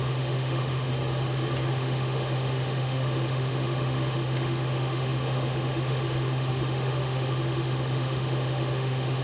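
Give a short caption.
Kitchen exhaust fan running: a steady low hum under an even hiss.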